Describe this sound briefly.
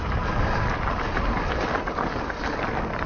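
E-bike riding over a rough trail: tyres crunching and rattling, with many small clicks and knocks, wind rumbling on the microphone and a faint steady whine.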